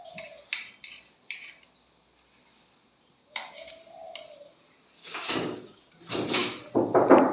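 Handling noises: a few soft clicks early on, a quiet spell, then several louder scraping and rubbing sounds in the second half, the loudest near the end.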